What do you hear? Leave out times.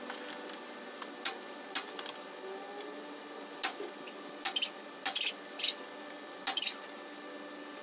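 Pneumatic finish nailer firing about a dozen times at irregular intervals, some shots in quick pairs, driving finish nails through brickmold trim into a door frame.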